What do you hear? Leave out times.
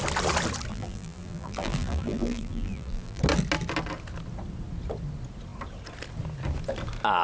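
Water splashing as a hooked largemouth bass thrashes at the surface beside a small boat, over a steady low rumble of wind on the microphone.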